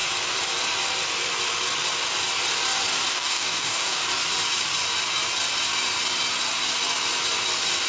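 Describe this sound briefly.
Band saw blade cutting lengthwise through a young pine board: a steady high-pitched hiss of the teeth in the wood.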